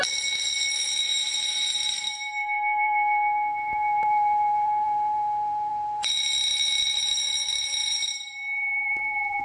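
Electric fire bells ringing in two bursts of about two seconds each, four seconds apart, in the cadence of an incoming telephone ring. The bells are set off by a Wheelock KS-16301 phone bell relay, which turns the phone's ringing voltage into 120 V AC. A single steady tone holds between the bursts.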